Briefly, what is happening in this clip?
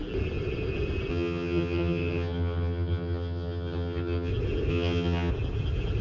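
Wind buffeting the microphone and the rumble of bicycle tyres on asphalt as a gravel bike rolls along at speed.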